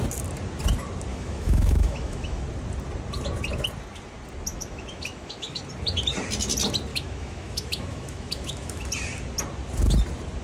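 European goldfinches chirping: scattered short, high calls, some in quick little runs. Two dull low thumps stand out, one about one and a half seconds in and one near the end.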